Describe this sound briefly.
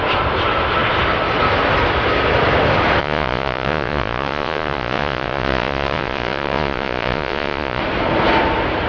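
Jet airliner's engines growing steadily louder as the aircraft approaches, with a faint whine that slowly falls in pitch.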